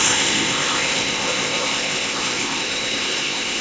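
Single-serve electric blender running with a steady whir, blending a cup of tortilla chips and soda.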